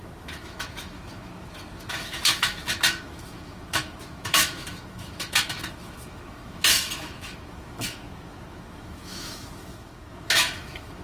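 Thin sheet-metal pot-support strips clinking and scraping against a tin-can hobo stove as they are slotted into its rim crosswise: a string of sharp, irregularly spaced metallic clicks and clanks, the loudest about seven seconds in.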